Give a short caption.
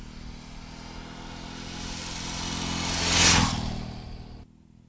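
BMW R18's 1802cc air-cooled boxer twin running as the motorcycle rides past, across several cut-together shots.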